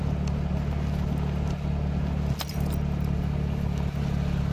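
Motorcycle running at a steady road speed: a steady low engine hum under an even rush of road and wind noise, with one sharp click about two and a half seconds in.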